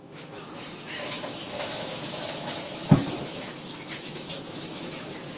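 Water running steadily from a tap, with one sharp knock about two and a half seconds in.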